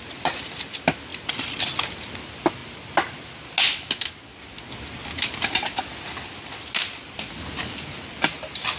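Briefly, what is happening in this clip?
Dry sticks and branches being snapped and broken by hand, with twigs dragging and rustling over pebbly ground: a long run of irregular sharp cracks between the rustling.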